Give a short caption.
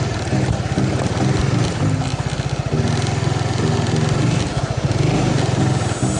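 Honda CBR150R's single-cylinder four-stroke engine running at low speed, the throttle opened and eased off in turns as the bike is ridden through sand.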